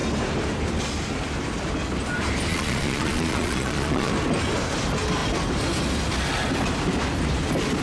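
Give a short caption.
Freight cars rolling slowly past close by, their steel wheels rumbling and clattering on the rails.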